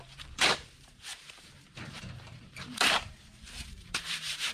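A hand tool scraping through concrete mix on a masonry job: two loud scrapes about two and a half seconds apart, with softer scrapes between.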